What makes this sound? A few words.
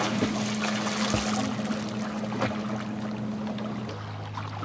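water splashing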